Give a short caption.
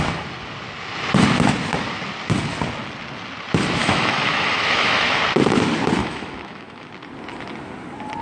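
Aerial fireworks shells bursting in steady succession.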